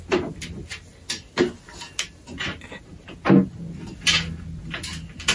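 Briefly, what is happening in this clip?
A folding craft table knocking and clacking as it is handled and pressed down on.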